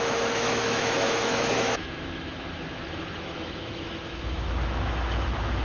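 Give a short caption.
Sake-brewery machinery around freshly steamed rice.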